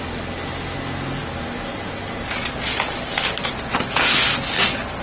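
Low steady room hum, then from about two seconds in, rustling and a few sharp clicks of hands handling a paper card and a styrofoam delivery box.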